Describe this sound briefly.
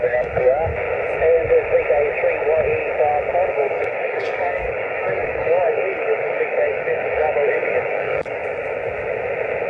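Receiver audio from a Yaesu HF transceiver on 80 m lower sideband: band noise with indistinct voices from other stations.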